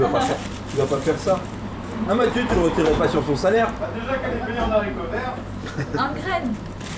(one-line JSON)
{"title": "Maintenon, France - Bakery", "date": "2016-12-24 16:40:00", "description": "Recording of a bakery just before Christmas.", "latitude": "48.59", "longitude": "1.58", "altitude": "103", "timezone": "GMT+1"}